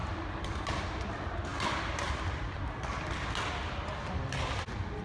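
Badminton rally: rackets striking the shuttlecock with several sharp hits, mixed with the players' shoes thudding on the court, over the steady hum of the sports hall.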